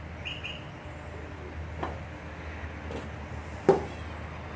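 Light metal taps and clicks of a wire hook against the rim and side of a tin of acrylic clear coat as an antler lock pick is fished out of it, the sharpest tap near the end. A short high double chirp sounds about half a second in.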